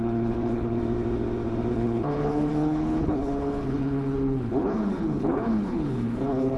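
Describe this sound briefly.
Kawasaki ZX-6R inline-four engine running while under way, its pitch rising and falling with the throttle.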